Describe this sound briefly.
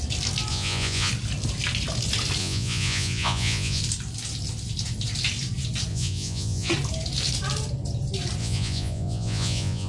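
Water from a garden hose splashing steadily into a shallow concrete pool.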